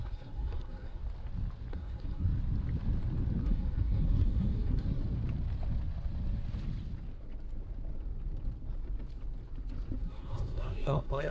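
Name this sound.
wind, car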